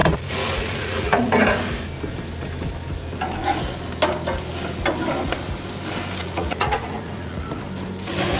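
Burger patties sizzling on a propane gas grill over flare-ups, with clicks and scrapes of a metal spatula on the grate. Near the end comes a short hiss of water sprayed from a spray bottle at the flames.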